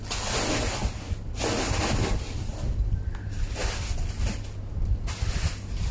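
Plastic bubble wrap and packing bags rustling and crinkling in uneven bursts as a parcel is unpacked.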